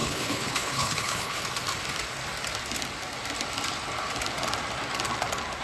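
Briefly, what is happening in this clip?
A model freight train's wheels rolling past on the track.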